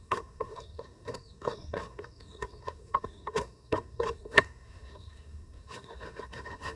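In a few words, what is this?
wood chopping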